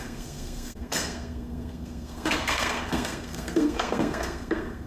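Handling noise from a motorcycle's rear seat being unlocked with its key and worked loose: a few sharp clicks and light knocks of plastic and metal, with rustling between them.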